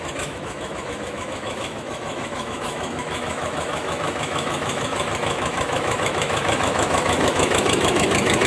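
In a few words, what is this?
tractor engine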